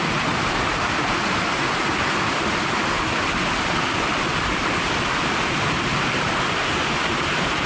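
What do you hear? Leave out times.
Small waterfall pouring down stepped rock ledges into a shallow plunge pool: a steady, even rush of falling and splashing water.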